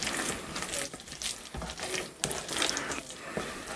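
Gloved hand squishing and kneading wet Celluclay paper-pulp clay mixed with brown paint in a plastic tub: irregular wet squelches, crackles and scrapes.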